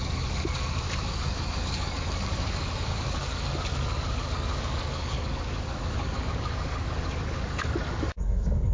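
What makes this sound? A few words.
car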